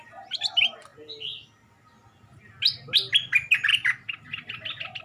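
Caged stripe-throated bulbul singing: a short burst of sharp, bubbly notes at the start, then about three seconds in a longer, loud phrase of rapid notes, several a second.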